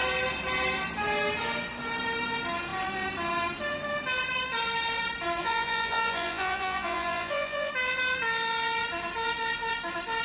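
Bus 'telolet' multi-tone air horn playing a tune of short stepped notes, over the low rumble of a bus engine running.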